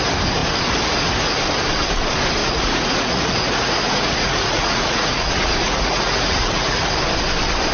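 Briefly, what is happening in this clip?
Steady rushing roar of a large waterfall.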